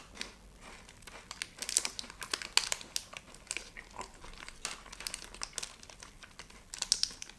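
Kit Kat wrapper crinkling and tearing as it is opened by hand, a quiet string of irregular crackles.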